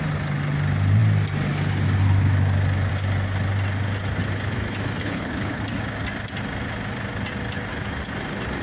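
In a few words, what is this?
vehicle engine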